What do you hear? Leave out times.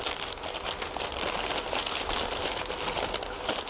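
Newspaper wrapping crumpled and crinkled as it is pulled off a plant pot.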